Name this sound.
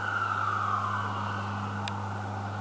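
siren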